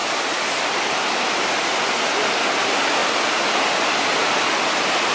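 Mae Klang Waterfall rushing: the steady, even hiss of falling water pouring down the rock face.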